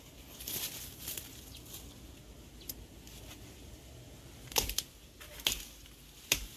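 Machete (bolo) chopping: five sharp strikes starting about halfway in, roughly one every second, after a brief rustle about half a second in.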